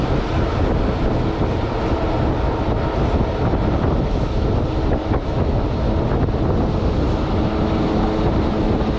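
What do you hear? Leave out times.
A moving train's running noise: a steady rumble and rush with wind buffeting the microphone.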